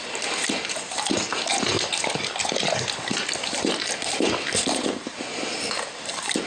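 A dog licking its chops after eating a steak: faint, irregular wet smacks and tongue clicks, several a second.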